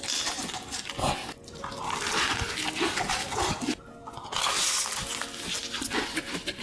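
Close-up chewing and biting into crisp-battered fried chicken: sharp crackly crunches in spells, with a loud crunch about half a second in and more crunching in the middle and near the end.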